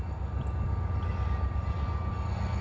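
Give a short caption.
Wheeling & Lake Erie diesel freight locomotive passing close by with a pulsing low engine rumble, its air horn sounding for the grade crossing.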